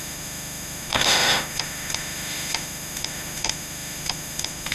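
Computer mouse and keyboard clicks: about nine single, sharp clicks at an irregular pace, starting about a second in.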